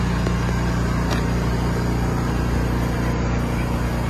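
A steady, low mechanical hum of an engine running evenly at idle, unchanging throughout.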